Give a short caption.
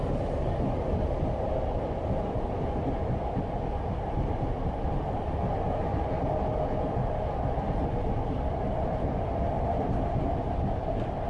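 Interior running sound of a Tokyo Metro 7000 series train.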